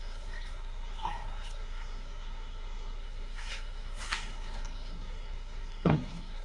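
Orange juice poured from a plastic pitcher into a glass at the start, then a few light clicks and knocks as the pitcher and glass are handled, the loudest a knock about five and a half seconds in. A steady low electrical hum runs underneath.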